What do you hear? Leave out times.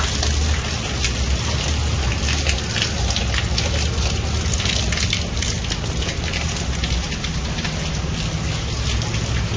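Steady rain falling.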